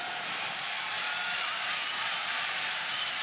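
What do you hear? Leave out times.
Large arena crowd clapping and cheering steadily, with whistles and shouts rising above the applause.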